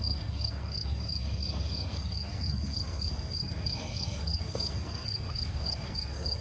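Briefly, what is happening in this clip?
An insect, cricket-like, chirping steadily: a high-pitched, rapidly and evenly pulsing trill, over a low background hum.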